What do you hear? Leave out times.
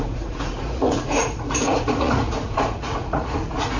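Handling sounds of a pocket-hole clamp being fitted to wooden cabinet boards.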